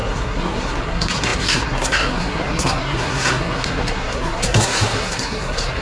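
Steady roar of a busy restaurant kitchen with a low hum that drops out a little past the middle, under scattered metallic clicks of steel tongs and the wood-fired grill's door and grates, and a dull knock near the end.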